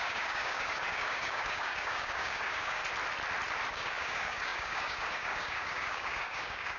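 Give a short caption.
An audience clapping in a large room.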